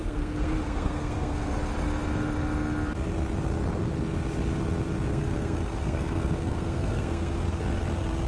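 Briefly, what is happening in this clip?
Yamaha sport motorcycle running at high speed: a steady engine note over heavy wind rush on the rider's camera microphone.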